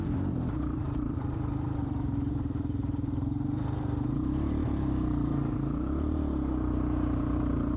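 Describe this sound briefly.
Yamaha Raptor 350 ATV's single-cylinder four-stroke engine running under way as the quad is ridden.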